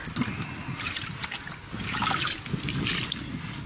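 Shovel blade prying and scraping in wet, waterlogged clay, with mud squelching, water trickling and small irregular clicks.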